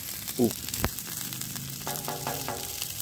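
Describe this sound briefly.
Smash burger patties and freshly poured cooking oil sizzling steadily on a hot flat-top griddle.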